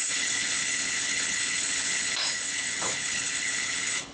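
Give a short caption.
Scorpion 160A opto ESC beeping through the helicopter's brushless motor, a quick group of high beeps confirming 0% throttle in the calibration routine.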